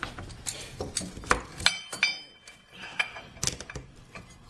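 Steel arms and jaws of a gear puller clinking and knocking against each other and the golf cart's driven clutch as the puller is fitted: a run of sharp metal clicks, with a couple of ringing clinks about two seconds in.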